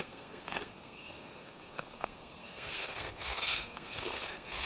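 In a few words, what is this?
hand saw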